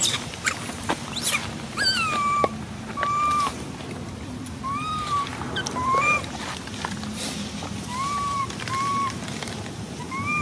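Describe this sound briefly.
Baby macaque crying.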